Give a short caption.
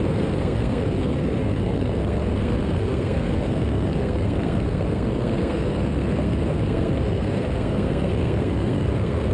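Cabin noise of a Paradise light sport airplane in cruise flight: the propeller engine running steadily together with rushing air, heavy in the low end and unchanging.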